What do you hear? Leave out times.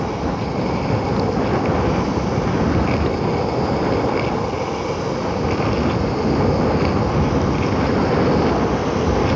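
Longboard wheels rolling on an asphalt path: a steady rumble that grows gradually louder as the board gathers speed.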